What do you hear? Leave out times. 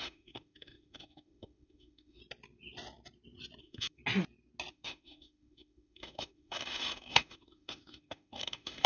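Paperboard mug box being folded by hand: irregular rustling, creasing and scraping of the card, with scattered sharp clicks as the flaps are bent and tucked in.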